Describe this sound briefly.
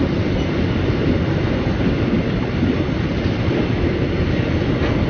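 Freight train wagons rolling past, a steady rumble with the clatter of steel wheels on the rails.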